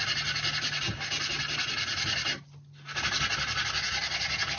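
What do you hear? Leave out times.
A strip of sandpaper is pulled back and forth around a cricket bat handle, shoeshine-style, to sand down the bottom-hand grip. It makes rapid, rasping rubbing strokes in three runs.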